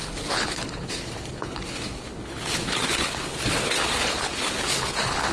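Footsteps crunching through dry leaf litter, irregular steps that thin out for a moment in the first half, with a short sharp click about one and a half seconds in, then come thicker again.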